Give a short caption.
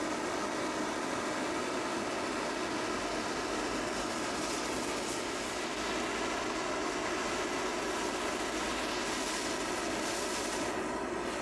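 Gas blowtorch running with a steady hiss, its flame playing on a bamboo calculator and setting the wood alight.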